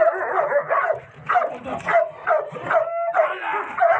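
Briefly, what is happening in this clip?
German Shepherd barking rapidly and without pause while being agitated by a decoy in protection (attack) training.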